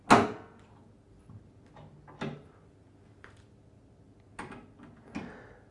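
Knocks and clicks of a shock absorber being set into a steel clamping vise on a workbench tool and clamped: a sharp clack about half a second in, then several lighter knocks spaced out over the next few seconds.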